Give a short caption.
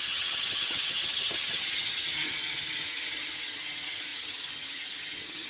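Angle grinder with a cutting disc cutting through the steel of a small motorcycle exhaust silencer at its seam: a loud, steady hissing grind over the motor's whine, which sags in pitch as the disc is pressed into the metal and recovers between several passes.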